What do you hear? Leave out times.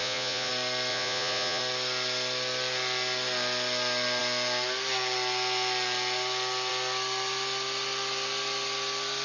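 Electric jigsaw cutting a curve through a thick pine panel: the motor runs with a steady whine, its pitch dipping now and then as the blade takes load.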